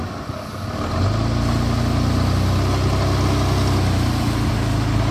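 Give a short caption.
Toyota Land Cruiser FZJ80's inline-six engine running at low revs as the truck works slowly through deep snow.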